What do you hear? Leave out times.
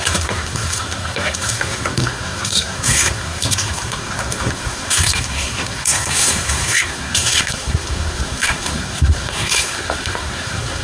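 Scattered light clicks and taps of a kitchen utensil working against a bowl while fish and onions are mixed.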